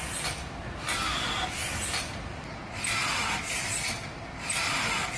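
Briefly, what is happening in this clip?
Motor-driven steel-cable pulley of a bag-valve-mask emergency ventilator running, its bumpers squeezing the bag in a repeating rhythm over a steady motor hum.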